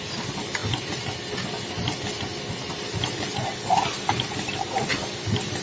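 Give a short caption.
Steady hiss of machinery on a perfume bottle crimping and packing line, with scattered light clicks and clinks as glass bottles and machine parts are handled.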